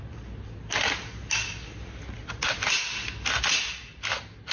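Winchester SX4 semi-auto shotgun's bolt being racked back and let go by hand over and over: about eight sharp metallic clacks in rough pairs, the freshly lubricated action being worked in after reassembly.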